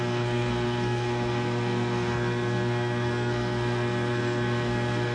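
Steady electrical hum: a low drone with a stack of higher overtones above it, holding an even level.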